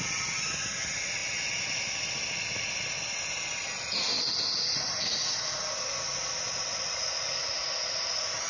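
Long-wand propane torch burning with a steady hiss, its flame on tree bark. The hiss swells louder briefly about three and a half seconds in and again near the end.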